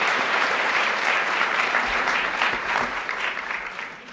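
Large audience applauding, the clapping dying away near the end.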